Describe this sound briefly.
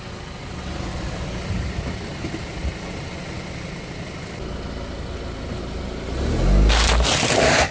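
A car's tyre rolling slowly over objects on paving and crushing them, with cracks and crunches over the low, steady hum of the idling engine.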